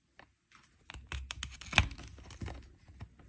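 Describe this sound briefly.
Scattered small plastic clicks and creaks as an Oral-B iO toothbrush handle is twisted against its charger base to force the bottom cap open; the clicking becomes busier.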